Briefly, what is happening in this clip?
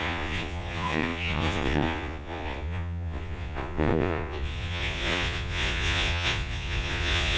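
Cardboard box and clear plastic bag being handled as a boxed RC truck is unpacked: irregular rustling and crinkling with scattered knocks and thumps.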